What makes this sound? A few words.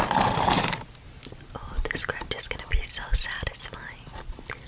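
cracker box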